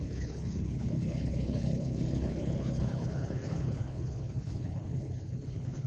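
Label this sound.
rumble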